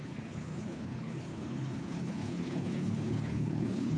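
Steady low rumble of road traffic close by, growing somewhat louder toward the end.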